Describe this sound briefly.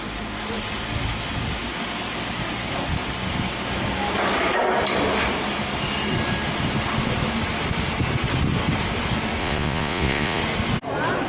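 Gondola lift running.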